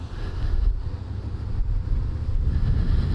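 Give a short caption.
Suzuki SFV650 Gladius's 645 cc V-twin running on the move, heard through a helmet microphone under heavy wind noise, with the hiss of tyres on a rain-soaked road.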